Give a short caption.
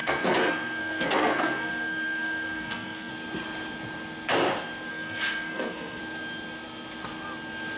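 Intermittent sharp metallic clanks and knocks of hand tools and locking pliers being handled against a car's steel door frame, over a faint steady hum.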